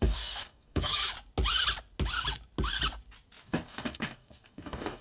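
Sticky lint roller rolled back and forth over a surface, the adhesive crackling off in about five quick strokes, followed by a few lighter taps.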